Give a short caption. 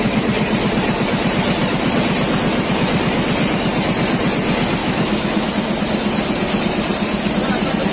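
Multi-needle shuttle quilting machine running steadily, its rows of needles and shuttles stitching at a fast, even rhythm over a steady high hiss.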